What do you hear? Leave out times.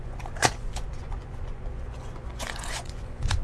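Sealed trading-card box packaging being opened and handled: scattered tearing and crinkling of wrapper and cardboard.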